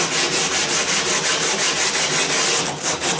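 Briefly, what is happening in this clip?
80-grit sandpaper on the back of a sanding block rubbed in quick back-and-forth strokes along the freshly cut edge of a cedar-strip kayak deck, smoothing the cut.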